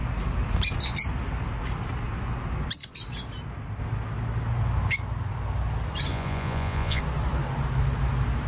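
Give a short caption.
Lovebirds giving short, sharp, high-pitched chirps, a dozen or so scattered singly and in quick pairs.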